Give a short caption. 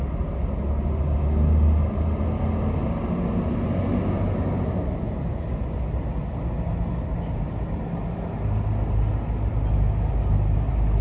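Large bus's diesel engine rumbling as the coach pulls away from the terminal shelter.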